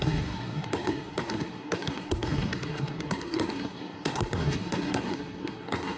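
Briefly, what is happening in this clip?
Aerial fireworks display: a steady run of shell bursts, each bang trailing into a low rumble, with dense fast crackling between them.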